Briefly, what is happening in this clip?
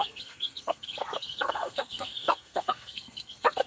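Chickens clucking.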